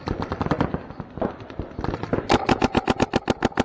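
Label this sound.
paintball marker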